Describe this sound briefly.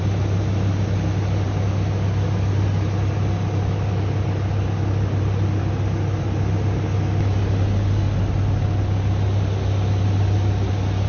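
Scania P94 truck's diesel engine running at a steady, constant speed, powering the hydraulics of its Fassi F380 loader crane as the boom is raised.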